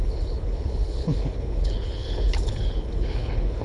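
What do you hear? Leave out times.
Steady low outdoor rumble with a few faint high chirps over it.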